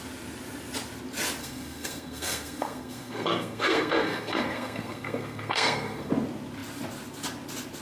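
Short bursts of WD-40 aerosol sprayed through the can's straw into the cylinder bores of a bare aluminium engine block, mixed with metal clunks and rattles as the block is turned on its engine stand. The loudest is a sharp hit about six seconds in.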